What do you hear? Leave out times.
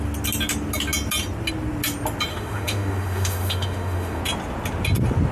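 Scattered light metallic clinks and taps of a steel motorcycle crash bar.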